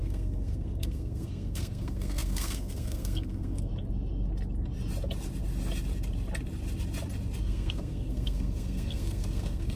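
Close-up biting and chewing of a Taco Bell chalupa and taco, with scattered crunches and paper-wrapper rustles, over a steady low hum.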